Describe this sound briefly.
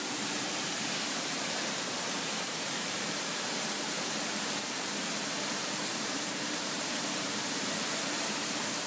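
Industrial crate washer running, with a steady rush of wash water spraying and pouring through its rotating stainless-steel drum filter; a faint hum comes and goes.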